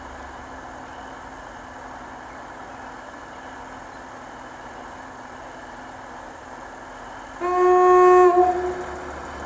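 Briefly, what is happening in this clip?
Diesel railcar at a station.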